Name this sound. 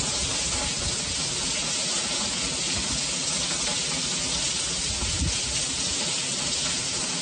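rain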